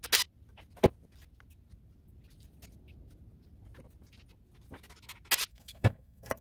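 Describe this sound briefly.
Irregular sharp clicks and short metallic clanks of hand tools and engine parts being handled while the ignition coil brackets are unbolted from an LS V8, with quiet gaps between and a few louder knocks.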